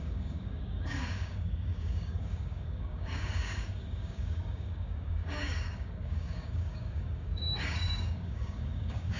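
A woman's hard exhaled breaths, one about every two seconds, each with a crunch of her workout, over a steady low rumble.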